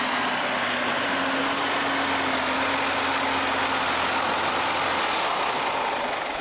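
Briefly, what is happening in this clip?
Heavy off-road trial trucks' diesel engines working hard under load, revving up and down as they climb steep dirt banks.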